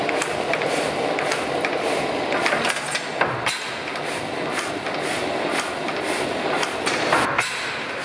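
Old Tangye stationary petroleum engine running steadily. Its valve gear clicks in a regular rhythm of about two clicks a second over the engine's steady mechanical clatter.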